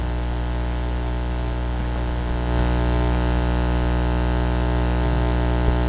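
Steady low electrical hum with a faint hiss, a little louder from about two and a half seconds in.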